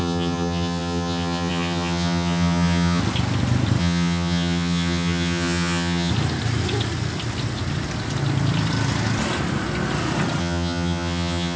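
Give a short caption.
Chicken deep-frying in a wok of hot oil: a steady crackling sizzle with a low rumble underneath.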